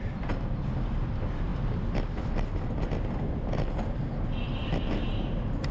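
Wind and road noise on the camera microphone of a moving bicycle, with scattered clicks and rattles from the bike going over rough pavement. A brief high whine about four and a half seconds in.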